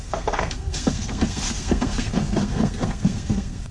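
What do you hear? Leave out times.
Rubbish being sorted by hand into a plastic bin.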